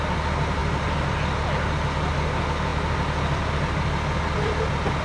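Steady low engine hum of vehicles idling, an even drone with no change.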